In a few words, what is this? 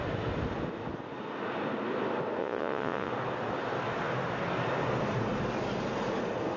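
jet engine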